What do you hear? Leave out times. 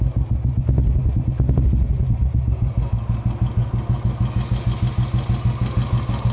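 Royal Enfield single-cylinder engine running through a Motowing short-barrel performance exhaust: a steady thumping idle beat, blipped up several times with the throttle in the first two-thirds.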